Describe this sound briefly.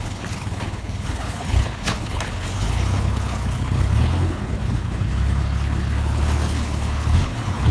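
Kia Sportage 4x4's engine running under load as the SUV crawls along a muddy forest trail.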